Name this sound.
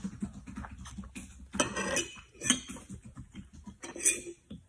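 cutlery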